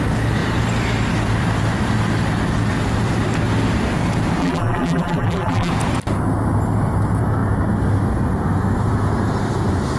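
Steady low engine rumble with a hum, as of motor traffic running nearby; it cuts out for an instant about five and a half seconds in.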